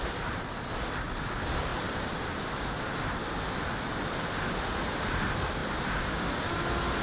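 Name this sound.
wind noise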